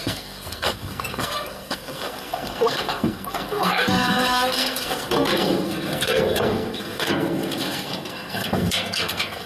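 A domestic cat yowling: one long drawn-out cry about three seconds in, then further cries about two seconds later, among scattered knocks and handling noise.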